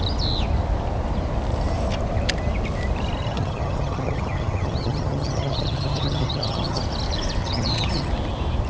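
Birds chirping and singing over a steady low rumble of wind on the microphone, with one sharp click about two and a half seconds in.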